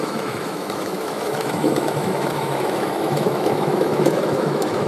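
A long rake of OO gauge model coal wagons rolling past on the track: a steady rumble of small metal wheels with light clicks, slowly growing louder.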